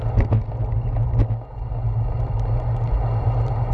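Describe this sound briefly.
Steady low rumble of wind and road vibration on a handlebar-mounted GoPro in its waterproof housing as a bicycle rides along a wet path in rain, with scattered clicks of raindrops striking the housing.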